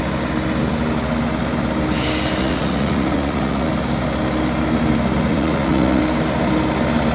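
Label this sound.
forage harvester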